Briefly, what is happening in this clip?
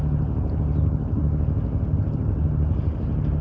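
Steady low drone of a loaded river cargo barge's diesel engine carried across the water, unchanging throughout.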